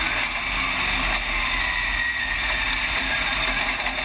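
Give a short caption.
Race car engine at racing speed, heard from inside the cockpit: loud and continuous.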